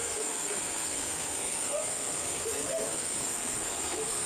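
Steady high trill of night insects, with a scatter of faint short, low animal calls.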